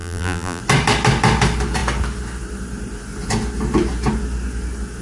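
A spoon knocking and scraping against a blender jar: a quick run of about six sharp taps about a second in, then a few softer clicks around three and a half seconds in.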